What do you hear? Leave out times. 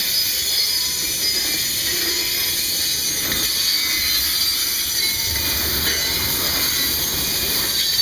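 Railroad tank cars of a freight train rolling past close by: a steady rumble of steel wheels on the rails, with brief high-pitched wheel squeals now and then.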